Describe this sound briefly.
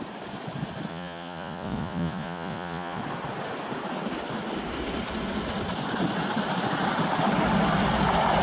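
Steady wind and sea surf noise.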